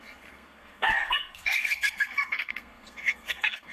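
Dogs yipping and barking in play, a rapid run of short, sharp, high-pitched sounds starting about a second in.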